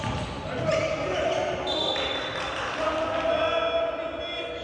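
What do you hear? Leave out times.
Basketball bouncing on a hardwood gym floor during play, with players' voices calling out, all echoing in a large indoor gymnasium.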